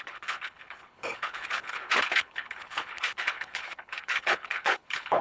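Thin stainless steel heat-treat foil crinkling as hands fold and crimp it into an envelope around a knife blade: a run of irregular crackles.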